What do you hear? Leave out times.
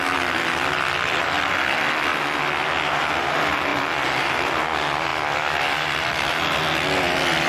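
A field of many motocross bikes running at high revs together: a dense, continuous engine buzz whose pitch wavers up and down as the riders work their throttles on the sand.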